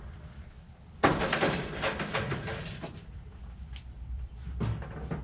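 Oven door being opened and a wire oven rack clattering as it is handled: a sudden loud metallic clatter about a second in that goes on for about two seconds, then a couple of knocks about four and a half seconds in.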